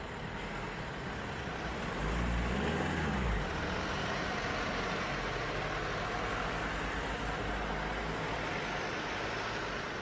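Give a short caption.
A slow convoy of police vans and buses driving past, a steady mix of engines and tyre noise.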